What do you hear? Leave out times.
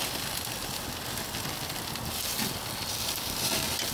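Ribeye steak sizzling on a grill over oak embers, with many sharp crackles and pops from the wood fire.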